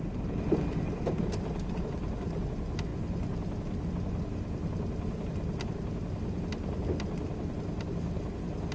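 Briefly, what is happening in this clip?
Interior of a 583-series sleeper car above its motor bogie.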